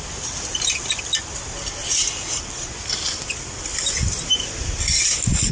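A hand digging tool scraping and digging into loose soil and dry straw mulch to unearth potatoes, with small scrapes and rustles, then a few dull thumps near the end.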